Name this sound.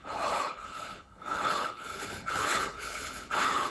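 breathing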